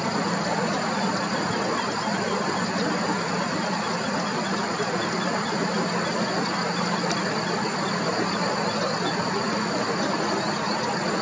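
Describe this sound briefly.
Steady outdoor background noise: an even hiss under a constant high-pitched whine.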